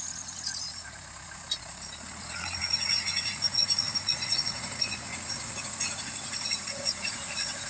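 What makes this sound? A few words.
tractor engine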